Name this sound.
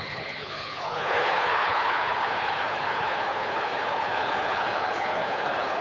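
crowd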